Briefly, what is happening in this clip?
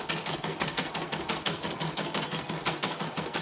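CNY E900 portable computerised embroidery machine stitching a design, its needle clattering in a rapid, even run of strokes while the hoop carriage shifts the fabric. It is running a test embroidery after a mainboard replacement.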